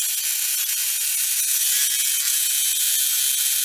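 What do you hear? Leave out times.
Small electric scroll saw clicked on and running in two short bursts.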